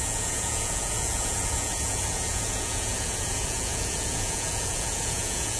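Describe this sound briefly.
CNC vertical machining centre milling a key-hole profile in a metal plate with an end mill under coolant: a steady, loud hissing machining noise with a faint steady whine.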